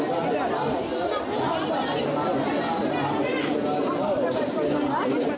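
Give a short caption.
Crowd chatter: many people talking over one another, with no single voice standing out.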